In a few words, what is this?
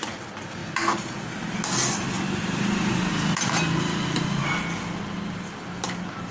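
stirring ladle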